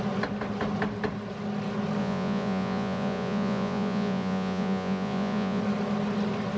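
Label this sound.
range hood fan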